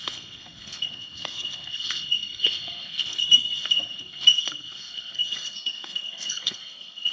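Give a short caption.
Outdoor bush ambience.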